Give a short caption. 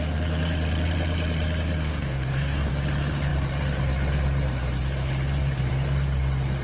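Supercharged V8 of a 1955 Chevrolet Bel Air Nomad hot rod running at low speed as the car rolls past and away.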